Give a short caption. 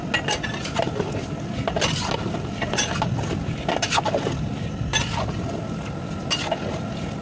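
Metal ladle clinking and scraping against a large cooking pot in irregular knocks as the chicken, onion and tomato are stirred, over a steady low rumble.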